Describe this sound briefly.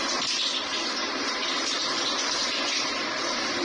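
Shower water running steadily onto hair and skin, with irregular splashes as hands work through wet dreadlocks.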